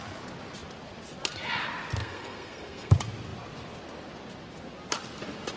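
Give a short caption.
Badminton rally.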